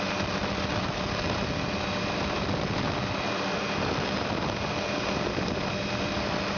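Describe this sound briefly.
Helicopter rotor and engine running steadily, heard through the open doorway with wind on the microphone: a loud, even rush with a few constant whining tones over it.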